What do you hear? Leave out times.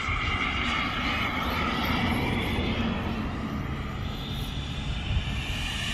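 K45G4 model jet turbine in a Freewing F22 Raptor RC jet whining steadily as the plane flies overhead.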